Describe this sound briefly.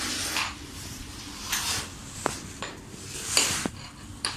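Scattered scuffs, clicks and light metallic clinks of a greyhound moving about on a tiled floor, its leash dragging and rattling.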